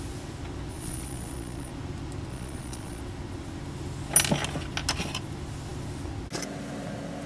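A few light metallic clinks a little past halfway, as small steel cap screws and a steel bearing block are picked up and handled on a workbench. A steady low background hum runs throughout.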